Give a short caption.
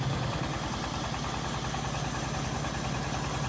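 A homemade bandsaw mill and its stationary engine run steadily while the blade rips a hard johar log.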